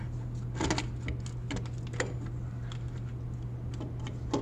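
Scattered clicks and light knocks of hands working harness clips and metal parts loose around a truck's starter motor, a small cluster about half a second in and single knocks near the middle and end, over a steady low hum.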